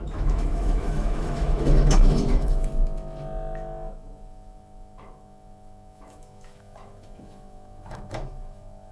a drive with the elevator of the mouson tower
soundmap d - social ambiences and topographic field recordings